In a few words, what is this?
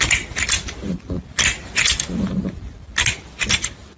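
toy crocodile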